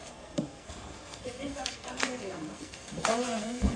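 Indistinct voices talking, with light crinkling and short knocks as an item is unwrapped from tissue paper and handled in a cardboard box, and a low thump near the end.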